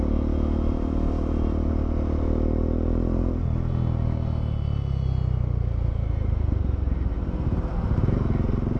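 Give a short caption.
Single-cylinder engine of a Bajaj Dominar 400 motorcycle, heard from the rider's seat at road speed.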